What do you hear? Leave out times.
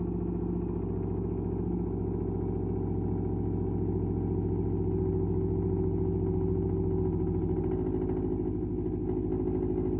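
Modified Subaru Impreza WRX's flat-four engine idling steadily.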